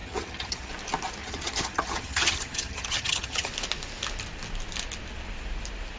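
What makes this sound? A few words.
wrapper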